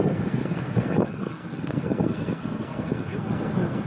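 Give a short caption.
Radio-controlled Ultra Stick airplane's motor droning faintly at a distance.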